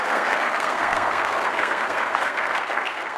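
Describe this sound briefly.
A large seated audience applauding.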